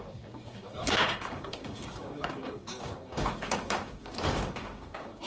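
Foosball game in play: the ball is struck by the rod figures and knocks against the table, one sharp loud crack about a second in followed by a scatter of lighter knocks and clacks.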